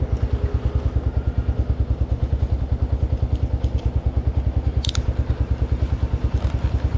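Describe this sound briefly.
Motorcycle engine running steadily while being ridden, with a low, even rumble.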